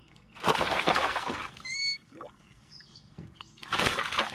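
Water splashing in two loud bursts, about a second in and again near the end: a hooked largemouth bass thrashing at the surface beside the kayak.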